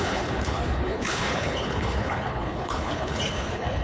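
Badminton rally: sharp pocks of rackets striking the shuttlecock, a second or more apart, with short squeaks of court shoes on the hall floor.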